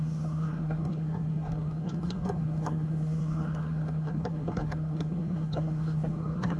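Irregular light metallic clicks and ticks of needle-nose pliers handling welding wire at the drive-roll mechanism of a Hobart MIG welder, over a steady low hum.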